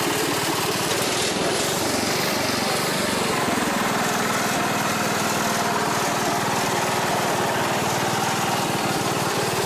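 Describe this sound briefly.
Massey Ferguson riding lawn mower's small engine running loud and steady under load while its rear tyre spins in the mud.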